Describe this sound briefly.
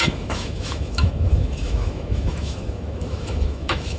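Steel wrench clinking and scraping on a metal line fitting on a Ford 8N tractor as the fitting is worked loose.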